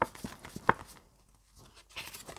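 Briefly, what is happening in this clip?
Small cardstock cards being handled: faint rustling of card sliding against card, with scattered sharp clicks and taps as cards are picked up, turned over and laid down on the craft mat.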